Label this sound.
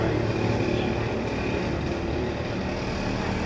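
street traffic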